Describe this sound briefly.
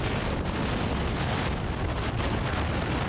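Steady, loud wind rushing over the microphone of a moving vehicle, mixed with road and engine noise.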